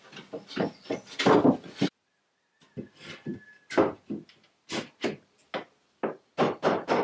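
Wooden wall board knocking and clattering against a timber frame as it is set in place, then a series of hammer taps on a wooden wedge that drive the board tight, coming faster near the end.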